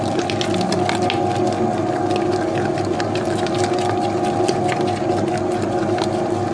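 Dough mixer running steadily, its motor humming with a couple of steady tones as it kneads a soft, wet pizza dough, with scattered sharp clicks.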